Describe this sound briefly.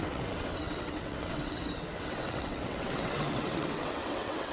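Amtrak passenger train passing at speed.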